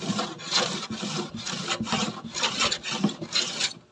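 Wooden hand plane shaving the edge of a plywood cabinet in quick back-and-forth strokes, about two a second, stopping about four seconds in.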